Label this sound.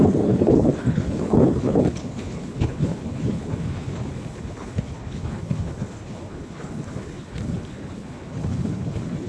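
wind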